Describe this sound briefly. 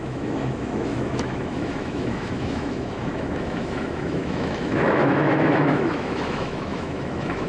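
Carver 504 motor yacht's inboard engines running steadily at low speed, with wind and water noise.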